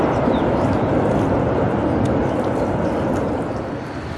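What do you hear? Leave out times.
Train rumbling across a steel truss bridge.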